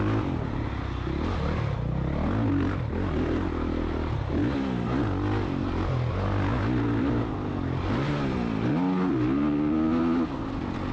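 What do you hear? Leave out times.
Honda CRF450 motocross bike's single-cylinder four-stroke engine revving hard and easing off over and over, its pitch rising and falling with the throttle and gear changes.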